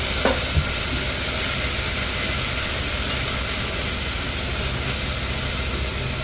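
Rinse water pouring out of an aluminium pressure cooker pot of chickpeas as they are washed and drained, a steady splashing hiss. A couple of faint metal clinks come about half a second in.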